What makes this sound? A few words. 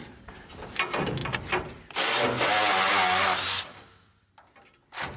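cordless drill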